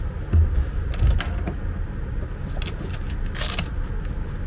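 A padded fabric carrying case being handled: two soft thumps early on and light rattling of its strap clips, then a short rustling burst a little before the end.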